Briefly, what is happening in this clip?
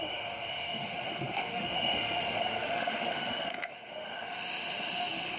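Steady underwater noise picked up by a camera in its waterproof housing, with four short hisses from a scuba diver's regulator spread through it and a few faint clicks.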